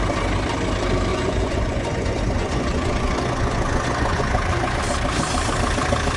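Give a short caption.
Massey Ferguson 595 tractor's six-cylinder Perkins diesel idling steadily.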